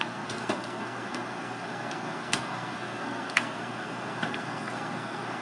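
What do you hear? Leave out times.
A metal ladle clinking a few times against an aluminium saucepan as it scoops and pours broth over fish pieces, over a steady rushing background noise.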